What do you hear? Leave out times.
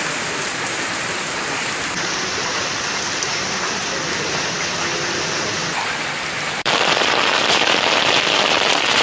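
Steady rain falling on wet paving and terracotta clay pots, pattering into the water standing in them.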